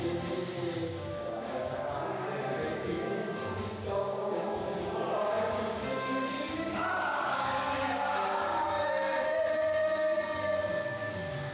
Daren St., Tamsui Dist., Taiwan - Karaoke
Folk Evening party, Dinner Show, Host, Karaoke
Zoom H2n Spatial audio
New Taipei City, Taiwan, 11 June 2016, 20:58